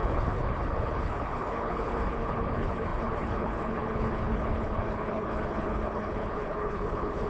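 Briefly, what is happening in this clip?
E-bike rolling along at speed: a steady whirring hum from the wheels over low rushing noise.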